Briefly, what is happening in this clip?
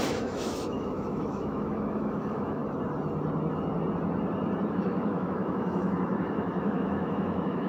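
A steady mechanical drone of distant engines.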